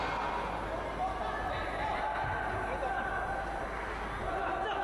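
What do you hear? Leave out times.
Voices shouting drawn-out calls again and again around a boxing ring, over scattered sharp thuds of gloves and feet on the ring.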